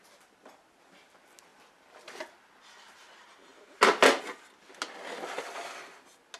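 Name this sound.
cake pan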